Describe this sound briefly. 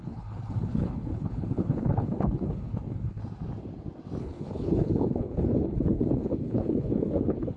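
Tomoba Brussels sprouts harvester working in the field, heard as a low, uneven rumble.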